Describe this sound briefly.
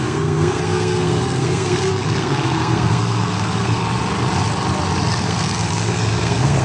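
Engines of demolition derby pickup trucks running and revving, their pitch rising and falling as the trucks maneuver.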